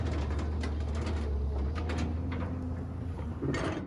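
Caterpillar 320B hydraulic excavator's diesel engine running steadily under load, with irregular clatter and knocks of dirt, stones and the steel bucket. About three and a half seconds in there is a louder scraping rush as the bucket digs back into the soil.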